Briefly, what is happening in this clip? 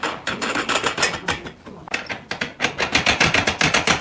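A ratchet wrench clicking rapidly in three runs, tightening the bolts of a steel clamping frame that presses a glued-up wooden tabletop.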